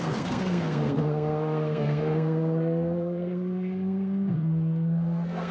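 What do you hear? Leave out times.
World Rally Cars, 1.6-litre turbocharged four-cylinders, accelerating hard past one after another at full revs.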